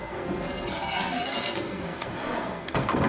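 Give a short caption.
Heavy steel parts of a bush-pulling rig, a hollow-ram hydraulic jack and a threaded pulling bar, knocking and clinking as they are handled and re-fitted: a few sharp metal knocks.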